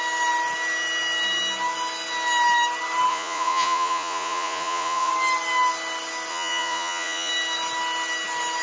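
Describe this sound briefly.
An electric power tool running steadily on wood, its motor whining at a high, nearly constant pitch that wavers slightly as the load changes.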